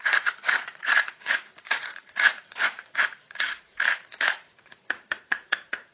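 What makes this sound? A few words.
pepper mill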